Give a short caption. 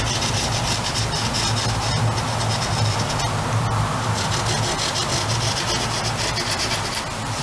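Pencil scratching on cardboard as it traces around the edge of a paper stencil, in many short strokes, over a steady low hum.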